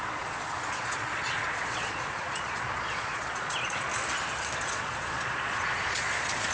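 Branches and twigs cracking and rustling as a person climbs through a tree, with a cluster of sharp cracks about halfway through and a few more near the end, over a steady hiss.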